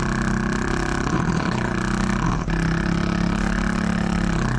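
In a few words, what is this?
outboard motor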